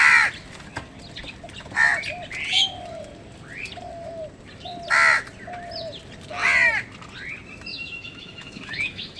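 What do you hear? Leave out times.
House crows cawing: about a dozen harsh calls, some in quick pairs.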